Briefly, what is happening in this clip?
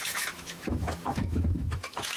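Aerosol spray-paint cans hissing in short bursts as dark stripes are sprayed, mixed with sharp clicks and knocks of the cans being handled.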